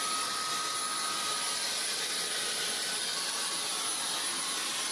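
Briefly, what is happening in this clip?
Tour helicopter's turbine engine and rotor running on the landing pad, heard from inside the cabin: a steady turbine whine over rushing noise.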